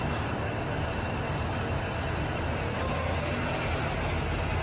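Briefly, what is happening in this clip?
Otis Gen2 machine-room-less lift car travelling down, a steady low rumble of the ride heard inside the car.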